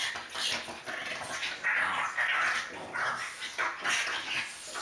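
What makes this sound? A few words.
dog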